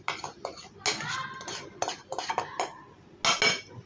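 A glass jug and kitchenware clinking and knocking as they are handled and set down: about ten irregular sharp clicks, some with a short ring, the loudest two close together near the end.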